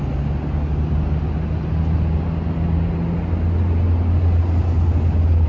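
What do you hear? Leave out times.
Steady roar of the Horseshoe Falls, a dense rushing-water noise.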